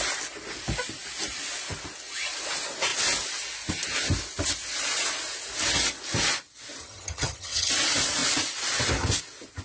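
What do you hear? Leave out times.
Footsteps crunching and scraping on snow and rock, with rustling of clothing and a woven plastic feed sack being carried and set down, in irregular knocks and scrapes.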